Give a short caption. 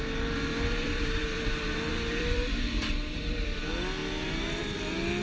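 Sport motorcycle engine running at steady high revs with wind rushing past.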